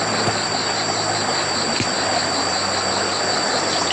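Insects, crickets by their sound, trilling steadily in a high, fast-pulsing tone over a low steady hum, with a couple of faint clicks.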